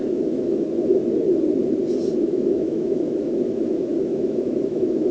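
Homebrew SST 20-metre QRP CW transceiver's receiver playing steady hiss of band noise through an external amplifier's speaker, with no stations heard. The owner puts the empty band down to poor band conditions, not the receiver's sensitivity.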